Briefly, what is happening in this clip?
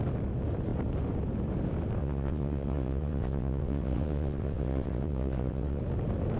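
Wind buffeting the microphone of a camera on a moving vehicle, a steady low rumble mixed with road and engine noise.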